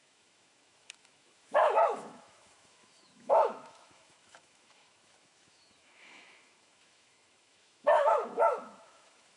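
Wheaten terrier barking: five barks in three groups, a pair about two seconds in, a single bark a second and a half later, and another pair near the end.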